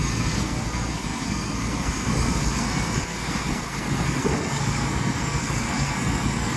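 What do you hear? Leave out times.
Rice combine harvester running steadily in the distance while it works the paddy, a constant low engine rumble. Over it runs a thin high whine that drifts slightly in pitch.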